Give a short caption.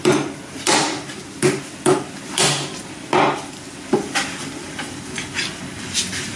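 Heavy cleaver chopping raw wild boar meat and bone on a thick wooden chopping block.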